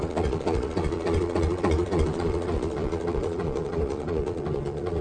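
An old tractor's diesel engine idling with an even, rapid knocking beat.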